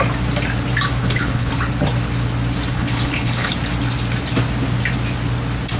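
Chicken broth poured from a carton into a small measuring cup and then onto turkey pieces in a wok: faint scattered drips and trickles over a steady low hum.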